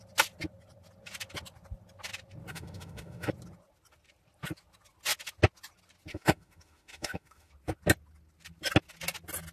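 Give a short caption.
Metal spoons clinking and scraping against a steel pot and against each other while scooping sticky choux pastry dough, in irregular sharp clicks.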